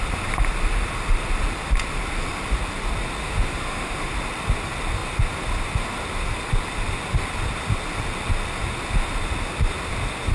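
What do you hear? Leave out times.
Alpine river water flowing steadily over stones, with scattered soft knocks and a couple of sharper clicks.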